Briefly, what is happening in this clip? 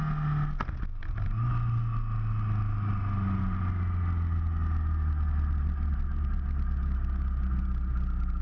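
Onboard sound of a Honda sportbike's engine winding down.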